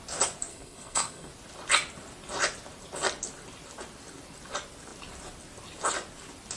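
Close-miked biting and chewing on corn on the cob: a string of short, wet crunches and mouth smacks at an irregular pace, roughly one or two a second.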